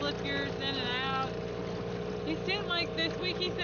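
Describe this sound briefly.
Outboard motor of a small aluminium jon boat running steadily under way, a constant drone that holds one pitch.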